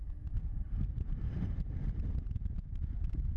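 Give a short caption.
Heavy wind rumble buffeting the on-ride camera's microphone as the giant pendulum arm swings through its arc.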